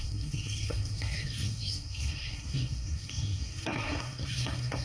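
Insects chirping in short high calls over a steady low background hum, with one sharp click about four seconds in.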